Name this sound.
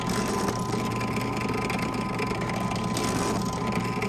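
drill press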